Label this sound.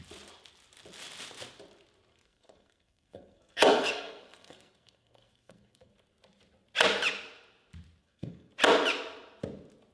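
hammer strikes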